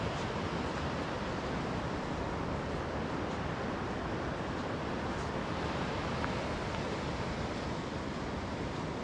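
Steady wash of surf breaking along a sandy beach, an even rushing noise, with wind on the microphone.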